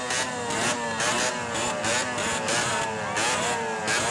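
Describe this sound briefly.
A pack of small motorcycles and scooters running together.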